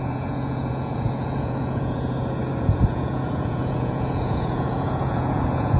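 Heavy-equipment diesel engine running steadily with a low, even hum. Two brief low double thumps come through, one about two and a half seconds in and one near the end.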